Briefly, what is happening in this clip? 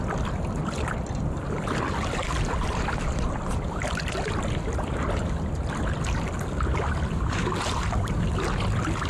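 Steady rush of river water with a low wind rumble on the microphone, broken by scattered short crunches and scrapes from movement on the rocky bank.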